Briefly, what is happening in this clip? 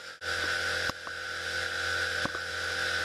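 Pontoon boat under way: outboard motor running steadily beneath a loud, even rushing noise, with a few sharp knocks.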